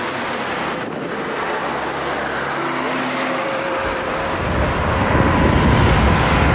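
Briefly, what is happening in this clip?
Road traffic noise on a city street: a steady hiss of passing vehicles.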